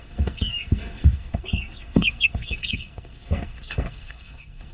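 Young chicks peeping: short, high, falling chirps, with a quick run of several about two seconds in, over soft knocks and rustles of the birds moving and pecking.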